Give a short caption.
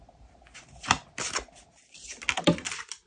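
Tarot cards handled on a tabletop: several light clicks and taps as a card is set down and the next one drawn from the deck.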